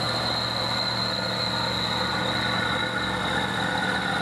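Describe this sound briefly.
Heavy diesel tank trucks passing slowly at close range, their engines running steadily, with a steady high whine above the engine sound.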